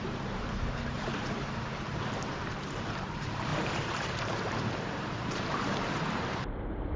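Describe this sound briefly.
Wind buffeting the microphone over small waves lapping in shallow water, a steady rushing noise.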